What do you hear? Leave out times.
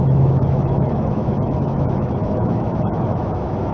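Car cabin noise at highway speed, recorded by a dash cam: a steady engine and tyre rumble.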